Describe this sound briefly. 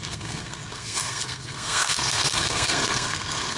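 Hands crushing and tearing a white polystyrene foam food box.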